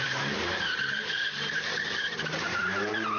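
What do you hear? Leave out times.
BMW E30 coupé drifting: the tyres squeal with a steady high screech while the engine's revs rise and fall with the throttle.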